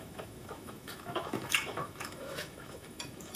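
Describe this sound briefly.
A person eating noodle soup.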